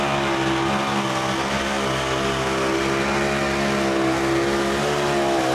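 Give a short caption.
Mini modified pulling tractor's engine at full throttle, pulling a sled, with a loud, steady high engine note.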